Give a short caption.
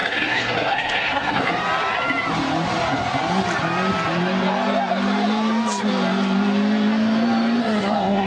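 Nissan 120Y rally car's engine revving with tyres squealing as it drifts, over voices from onlookers.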